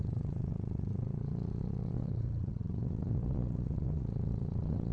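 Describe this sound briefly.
Motorcycle engine running quietly at idle.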